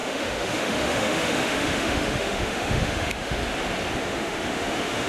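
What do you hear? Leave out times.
Waves washing on the beach as a steady rush.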